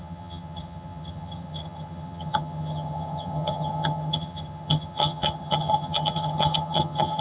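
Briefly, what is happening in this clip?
Great tit inside a wooden nest box tapping at the wood.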